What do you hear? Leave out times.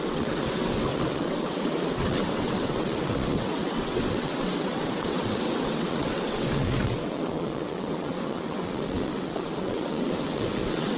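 Steady rush of a fast, shallow stream running over rocks. A few brief low bumps of wind on the microphone break through.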